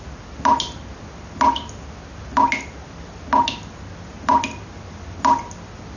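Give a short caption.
Tap dripping steadily.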